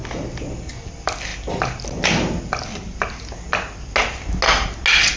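Metal spoon mixing marinated chicken pieces in a steel plate: soft scraping with clinks and taps of the spoon against the plate, coming faster and louder near the end.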